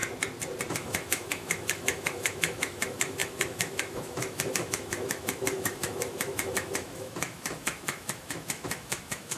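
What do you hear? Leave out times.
One-handed clapping.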